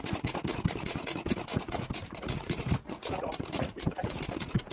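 Cordless impact driver hammering rapidly as it drives a long screw through a wooden stair stringer into the header, with a brief let-up about three seconds in.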